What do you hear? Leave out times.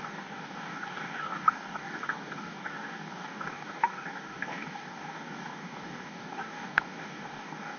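Underwater ambience picked up by a GoPro in its waterproof housing.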